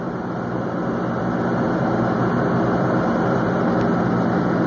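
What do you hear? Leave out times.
Tugboat's diesel engine running steadily under way.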